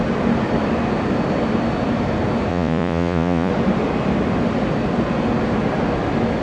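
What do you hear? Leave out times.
Airbus A320neo jet engines at takeoff power, a loud steady roar with a constant low hum, as the airliner makes its takeoff roll and climbs out.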